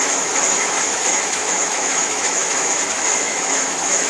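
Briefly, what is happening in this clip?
Rubber coarse crusher and its draught fan running steadily: a loud, even mechanical noise with a high hiss running through it.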